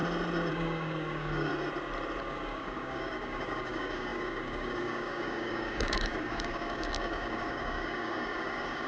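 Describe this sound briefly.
Suzuki GSX-R600 inline-four engine running on track.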